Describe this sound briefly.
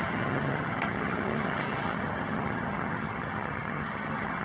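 Steady low rumble of a vehicle engine running, under outdoor background noise.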